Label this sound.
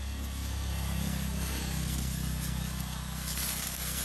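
leaf rustling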